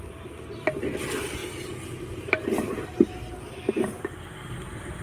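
Spices and food sizzling in a hot clay cooking pot, with several sharp knocks of a bowl and utensil against the pot.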